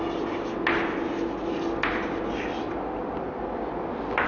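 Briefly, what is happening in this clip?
Chalk writing on a blackboard: faint scratching strokes with four sharp taps as the chalk strikes the board.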